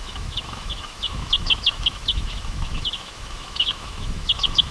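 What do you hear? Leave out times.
A flock of common redpolls calling: quick bursts of short, dry chit notes, many birds at once, coming and going. Intermittent low rumbles run underneath.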